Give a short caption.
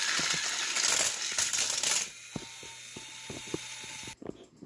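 Battery-powered Thomas & Friends toy engines running on plastic track.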